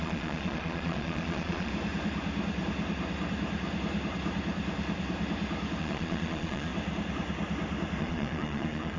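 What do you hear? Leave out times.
GE Dash 8-32B locomotive's 12-cylinder FDL diesel idling steadily with an even, rapid low beat, running on its own after its first start out of storage.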